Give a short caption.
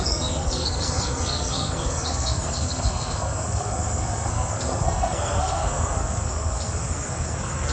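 Evening farm ambience.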